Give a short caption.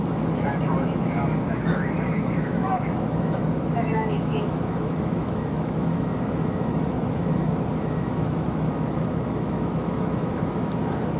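Steady low rumble of running fire apparatus engines and pumps, with a faint steady whine above it. Indistinct distant voices come and go.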